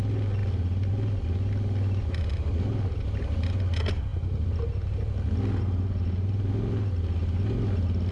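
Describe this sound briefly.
Side-by-side UTV engine running steadily under load as it crawls over a rocky creek bed and slickrock, heard from on board.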